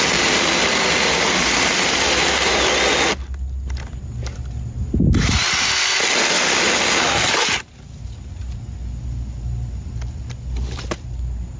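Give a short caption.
GardenJoy 4-inch cordless handheld mini chainsaw, its battery-powered electric motor and chain buzzing as it cuts through a dried Christmas tree trunk about 3 inches thick. It runs in bursts on the trigger.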